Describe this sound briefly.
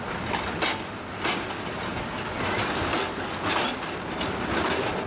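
Loaded sugar-cane wagons rolling past close by: a steady rumble from the steel wheels on the rails, with many irregular clicks and clanks from the wheels and running gear.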